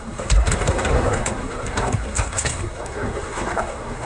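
Irregular knocks and clicks from handling gear on a small wooden fishing boat over a low rumble, with the heaviest thump about half a second in.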